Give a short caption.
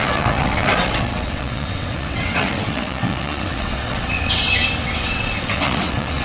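Caterpillar 320C excavator's diesel engine running steadily under load while it digs wet mud.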